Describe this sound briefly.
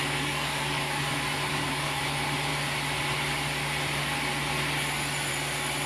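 A large band sawmill running steadily, with its drive and band blade making a continuous even hum without breaks.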